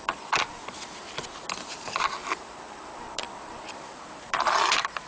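Handling noise: scattered sharp clicks and taps, the loudest about half a second in, and a short rustling scrape near the end.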